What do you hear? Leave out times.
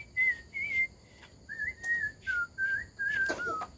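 A man whistling a slow tune, one clear tone stepping up and down in pitch in short phrases. Short clicks and scrapes of a small knife peeling chayote come through between notes.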